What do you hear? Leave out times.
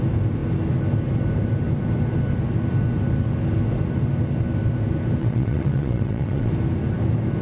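Cabin noise of a Boeing 737-800 heard beside the wing, over its CFM56-7B turbofan engines. It is a steady deep rumble of engines and rushing air, with several steady engine tones humming above it.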